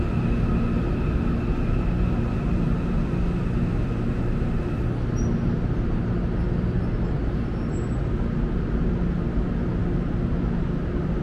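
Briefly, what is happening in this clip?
Electric commuter train running at a station platform: a steady low rumble and hum.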